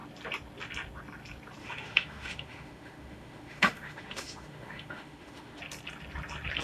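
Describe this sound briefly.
Spatula stirring cooking pineapple jam in a pan.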